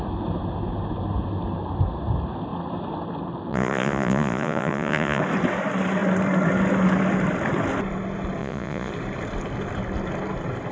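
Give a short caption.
Scale RC crawler (MST CFX chassis, brushed 540 27T motor) driving through muddy water and thick mud: the whine of its electric motor and gears mixed with splashing and sloshing. The sound changes abruptly at several cuts between shots.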